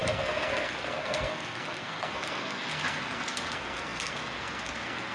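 Heavy rain falling in a steady hiss, with scattered close drops ticking sharply on hard surfaces.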